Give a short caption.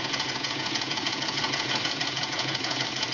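Home-built gamma-type Stirling engine running on candle heat, its crank linkage and pistons making a fast, steady clatter over a steady low hum.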